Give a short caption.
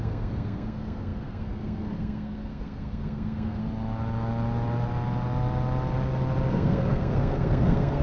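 Motorcycle engine running at highway speed under heavy wind rush, from the rider's seat.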